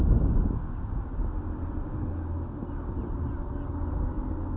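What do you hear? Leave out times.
A steady low rumble of outdoor background noise.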